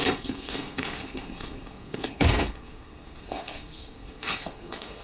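Cardboard laptop box and packaging being handled and moved, with light rustles and knocks. One sharp, loud thump about two and a half seconds in as something is set down.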